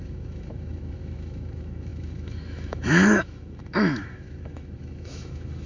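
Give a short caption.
Steady low rumble of a car running, heard from inside the car.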